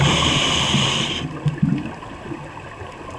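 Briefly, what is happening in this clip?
Scuba breathing underwater through a regulator.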